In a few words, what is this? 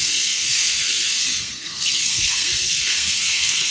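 rain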